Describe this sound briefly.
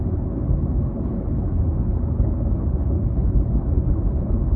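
Steady low rumble of a moving vehicle, heard from inside the cabin.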